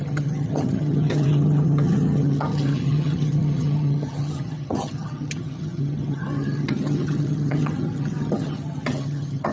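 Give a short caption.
Wooden spatula stirring and turning sliced fish cake and vegetables in a metal wok, with irregular sharp knocks of the spatula against the pan over a steady low sizzle of the frying sauce.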